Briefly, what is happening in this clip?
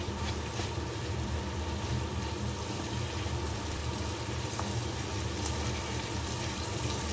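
Pork in red curry paste frying in a nonstick wok with a steady sizzle, stirred now and then with a wooden spatula.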